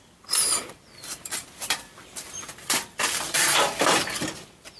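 Clinking and scraping of a gutted toaster's sheet-metal frame being handled and shifted on a table. There is a sharp click about three seconds in, and the loudest clatter comes just after it.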